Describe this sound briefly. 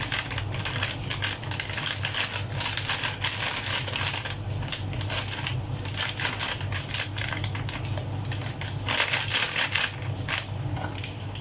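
A thin plastic bag of corn flour crinkling and crackling in irregular bursts as it is squeezed and shaken to tip the flour out, over a steady low hum.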